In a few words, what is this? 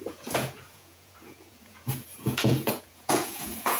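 rustling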